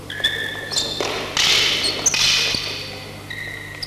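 Sneakers squeaking and thudding on a gym floor as two canne de combat fighters move and lunge, with sharp knocks and swishes of the canes. A louder burst of noise comes about one and a half seconds in.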